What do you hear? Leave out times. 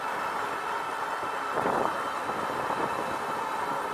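RadRover electric fat-tire bike riding on pavement.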